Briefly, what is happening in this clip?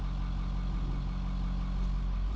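Short school bus's diesel engine idling steadily.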